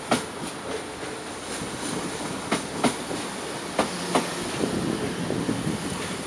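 Deutsche Bahn ICE train rolling slowly over a rail joint: the wheels give double clicks, one pair per bogie, three pairs a second or more apart, over the steady rumble of the running gear.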